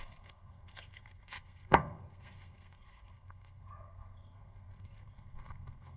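Blue painter's tape being handled, torn and pressed onto a plastic headlight lens: a scatter of small crackles and clicks, with one sharp knock about one and a half seconds in.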